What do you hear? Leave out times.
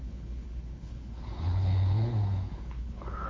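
A man snoring loudly in his sleep: three long snores.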